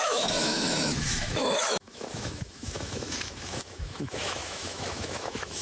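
Dog sounds for about two and a half seconds, then a sudden drop to quieter rustling and small crunches of rhinoceroses grazing, cropping grass.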